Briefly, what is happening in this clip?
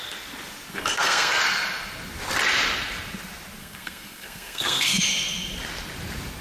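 Squash rally.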